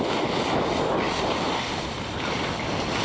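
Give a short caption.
Rushing wind on the microphone and skis sliding and scraping over packed snow during a downhill run.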